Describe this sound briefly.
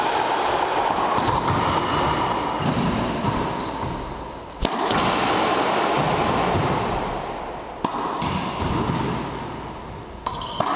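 Racquetball play in an enclosed court.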